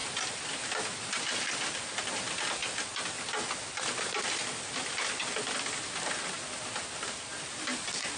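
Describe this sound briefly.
Raindrops tapping on the glass of a Velux roof window.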